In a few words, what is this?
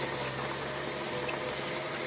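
bulldozer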